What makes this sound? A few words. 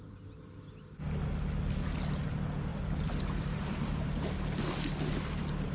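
motor boat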